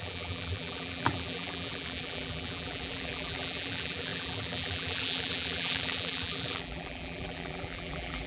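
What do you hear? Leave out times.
75/25 beef burger patties frying in a nonstick pan: a steady sizzle of fat.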